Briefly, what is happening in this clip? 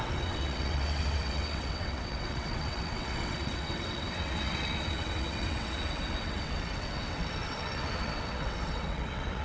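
Freight train passing.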